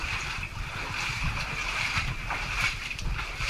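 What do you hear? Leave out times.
Stream water running steadily through a narrow rocky channel, with low rumble and scattered knocks from the helmet-mounted camera moving.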